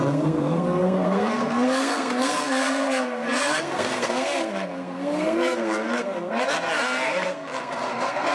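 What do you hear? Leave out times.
Drift cars' engines revving hard, the revs swinging up and down in quick bursts, with tyre squeal from cars sliding sideways under power.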